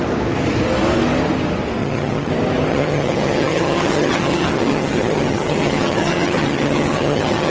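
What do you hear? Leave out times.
A field of 410 sprint cars racing, their methanol-burning 410 cubic inch V8s at full throttle, several engines overlapping in a continuous loud run that swells and fades as the cars come past and go down the straights.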